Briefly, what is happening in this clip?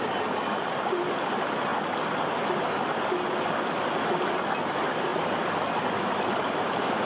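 Shallow stream rushing steadily over rocks and stones, a constant, even water noise.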